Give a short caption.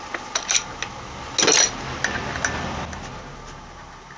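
Metal hand tools and clutch parts clinking and clanking while a clutch bell is worked loose from an engine crankshaft.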